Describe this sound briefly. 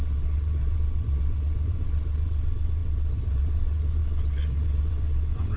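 Beechcraft Baron's twin piston engines running, heard inside the cabin as a loud, steady low rumble.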